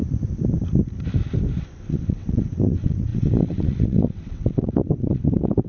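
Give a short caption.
Wind buffeting the microphone in loud, uneven gusts over the rushing rumble of water pouring through a dam's open spillway gates.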